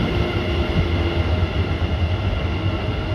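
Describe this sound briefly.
An NS Sprinter New Generation electric train moving slowly away along the platform, a low rumble with a steady electrical whine of several even tones that grows fainter as it recedes.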